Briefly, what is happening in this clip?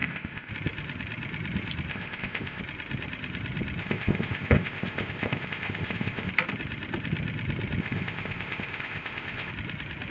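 Small fishing boat's engine idling steadily.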